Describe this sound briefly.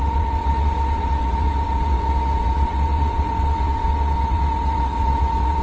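Furnace running: a steady low rumble with a constant high-pitched tone over it.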